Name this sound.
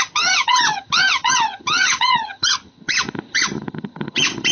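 squeaky toy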